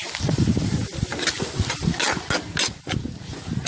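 A spatula scraping and knocking against a kadhai as chopped onions are stirred in hot oil, with irregular sharp clacks under a light frying sizzle.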